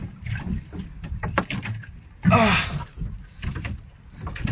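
Irregular knocks and clunks on a small boat's hull and gunwale as a freshly caught emperor fish is handled, with one louder, brief sound about halfway through.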